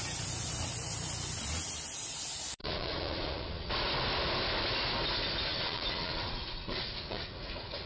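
A steady rushing hiss that cuts off abruptly about two and a half seconds in. Then a box truck's cargo box hits the underside of a low railroad bridge: its roof crunches and scrapes, with a run of crackles near the end as the sound fades over road noise.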